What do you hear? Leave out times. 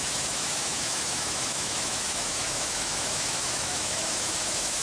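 Heavy rain pouring down steadily onto a flooded street, a constant loud hiss.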